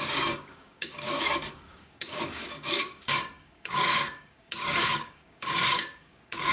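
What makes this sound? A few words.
file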